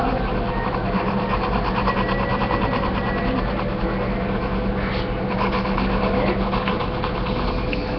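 Pencil shading on paper: rapid back-and-forth scratching strokes of the graphite across the sheet, over a faint steady low hum.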